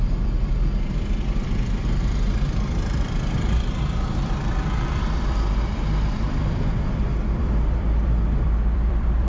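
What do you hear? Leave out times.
Steady low rumble of a car being driven along an open road: engine and tyre noise at cruising speed.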